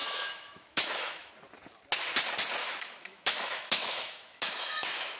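Handgun shots fired in a practical-shooting course of fire, about eight in quick irregular pairs and singles, each a sharp report with a short echo. A couple are followed by a brief metallic ringing.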